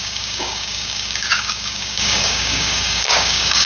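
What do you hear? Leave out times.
Eggs cracked onto a hot griddle.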